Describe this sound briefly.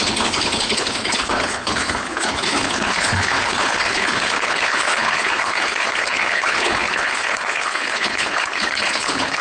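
Rapid tap-dance footwork: the metal taps of tap shoes striking the stage floor in quick, dense runs.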